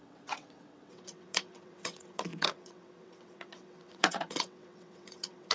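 Scattered light taps and clicks, a dozen or so at uneven intervals, as a baby handles and pulls board books from a low shelf, over a faint steady hum.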